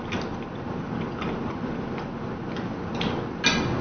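Soft chewing with small mouth clicks, then two short crisp rustles about three and a half seconds in as a hand picks through fresh lettuce and herb leaves on a plate.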